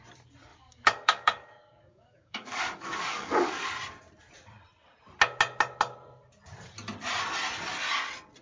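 Metal griddle scraper scraping across a hot steel flat-top griddle in long strokes, three times, with quick runs of sharp metallic taps between them, three and then five, as the scraper is knocked against a cast iron pan to clear off the gunk.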